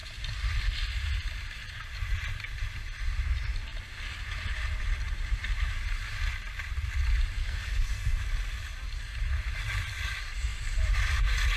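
Skis sliding and scraping over packed snow in a steady hiss that swells near the end, over wind rumbling on the microphone.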